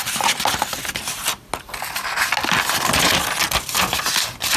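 Soft wrapping paper rustling and crinkling in irregular bursts as it is lifted and folded back off the contents of a cardboard box.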